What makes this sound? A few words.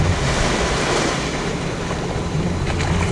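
ocean waves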